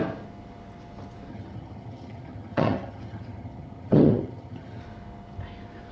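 Three sharp knocks, unevenly spaced, the third the loudest, each dying away with a short ringing tail, over a faint steady hum.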